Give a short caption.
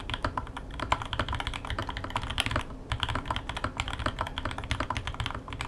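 Continuous typing on a KBDFans 8X rev2 custom tenkeyless mechanical keyboard with lubed, filmed linear switches (Kailh Pro Burgundy stems in Cherry black housings), Zeal stabilizers and a foam-and-felt-dampened build: a dense run of keystroke clacks with a few brief pauses.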